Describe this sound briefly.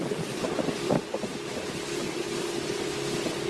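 Motorboat engine running steadily under way, with wind buffeting the microphone and water rushing past the hull.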